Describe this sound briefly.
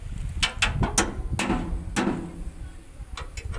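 Scattered sharp metallic clinks and knocks of hand tools against the parts of a bulldozer's diesel engine, about a dozen hits.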